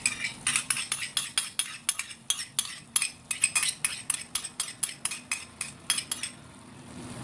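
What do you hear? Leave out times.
Broccoli and tuna sizzling in a non-stick pan while a wooden spatula stirs, with scattered knocks against the pan.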